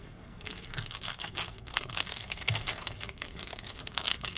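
Foil wrapper of a Topps Chrome baseball card pack crinkling and crackling as it is handled and opened in the hands, a dense run of small crackles that starts about half a second in.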